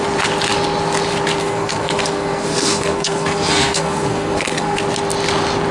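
Lemons being bitten and chewed, with irregular sharp wet clicks and crunches of the tough peel, over a steady faint hum.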